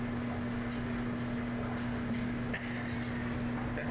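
Top-loading washing machine running: a steady low hum over an even rushing noise.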